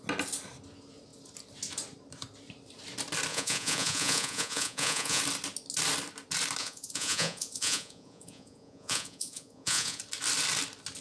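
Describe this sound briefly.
Loose copper-coloured cent coins being stirred, picked out and dropped in a bowl heaped with change, clinking and jingling irregularly.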